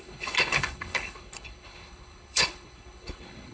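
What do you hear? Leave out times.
Sharp metallic clicks and knocks as an AR-15 lower receiver with a drop-in trigger is handled and turned over.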